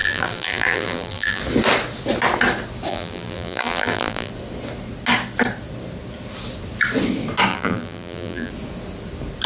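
Scattered light clicks and taps at irregular intervals, a few a second at most, over a near-silent small room.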